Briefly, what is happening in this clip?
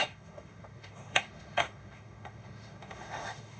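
Plastic grit tube being pushed into place on a Drill Doctor XPK drill bit sharpener: a few light plastic clicks and taps.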